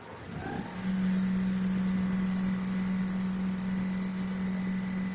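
Richpeace automatic sewing machine with a 360° rotating head running through heavy winter-jacket material: a steady machine hum with a high whine above it, coming up to full level about half a second in and then holding even.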